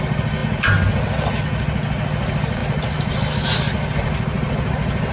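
An engine idles steadily under asphalt patching work. Hand tools work the hot mix: one sharp metallic clank about a second in, and a scraping rake stroke just before four seconds.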